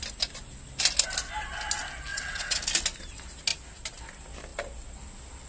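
A rooster crowing once, faintly, from about half a second in to about two and a half seconds in, with scattered light clicks from a tape measure being handled against a wall.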